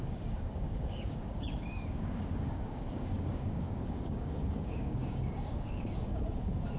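Small birds chirping, with short high calls scattered throughout, over a steady low rumble of outdoor ambience.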